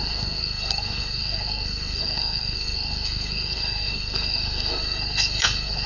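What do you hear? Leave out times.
Forest insects trilling in a steady high drone, over which come sharp clicks and knocks as bamboo tubes are handled.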